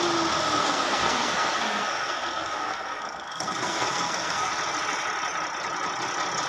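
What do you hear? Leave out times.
Massey Ferguson 260 tractor's diesel engine running at idle with a steady clatter.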